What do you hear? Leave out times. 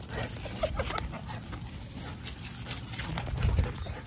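Dogs running and play-fighting: paws pattering and scuffling on grass and brick paving.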